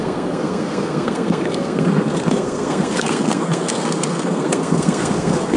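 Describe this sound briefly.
Steady rush of river current, with small splashes and clicks as a hooked Dolly Varden is handled at the water's surface.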